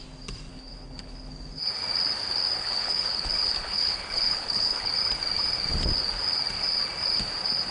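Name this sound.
cricket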